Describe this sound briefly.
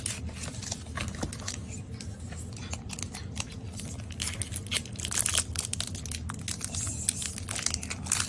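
Pokémon card hanger pack being torn open by hand.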